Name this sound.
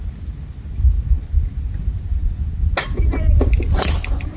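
golf shot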